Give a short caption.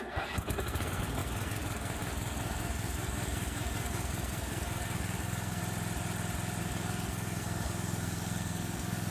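Simplicity 4211 lawn tractor's 11-horsepower Briggs & Stratton engine started on the key.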